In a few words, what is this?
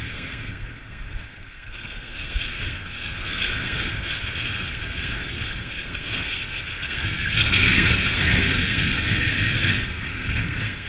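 bicycle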